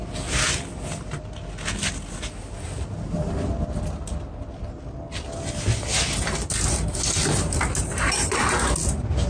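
Scattered small clicks, taps and rustles of hands handling a wired pine bonsai's branches and wire, busiest in the last few seconds.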